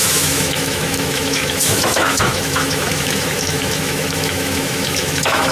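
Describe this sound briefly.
Hot oil deep-frying in a pot, sizzling steadily.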